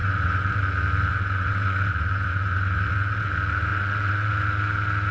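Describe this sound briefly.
Small aircraft's engine and propeller running steadily in flight, heard close up from an onboard camera: a continuous drone with a strong high hum over a low rumble.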